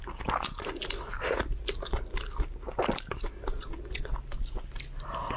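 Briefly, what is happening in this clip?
Close-miked eating sounds of a person biting and chewing cooked lobster meat: a dense, irregular run of crunchy clicks and crackles.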